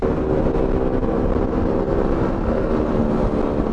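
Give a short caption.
Small 110cc single-cylinder motorcycle engine running at cruising speed, heard from the rider's seat, with wind rushing over the microphone. The engine drone is steady, its pitch drifting a little.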